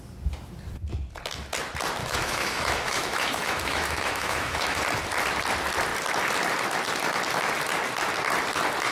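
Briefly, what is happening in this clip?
Audience applauding.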